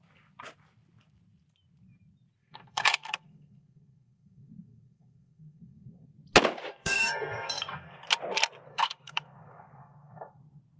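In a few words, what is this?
rifle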